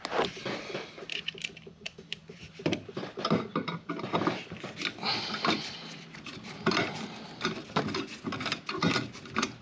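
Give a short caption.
Irregular small clicks, scrapes and rustles of hands working electrical wires and a hand tool at an open outlet box.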